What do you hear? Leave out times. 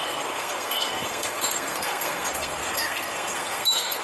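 Steady rain falling, with a wind chime ringing a few high notes now and then.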